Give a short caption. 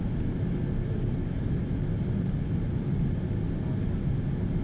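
Steady low rumble of cabin noise inside a Boeing 777-200 taxiing on the ground, its jet engines running at low taxi power.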